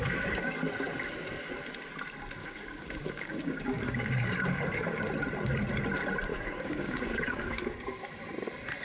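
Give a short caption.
Underwater scuba breathing: regulator exhaust bubbles gurgling and rushing, swelling and easing with the breaths.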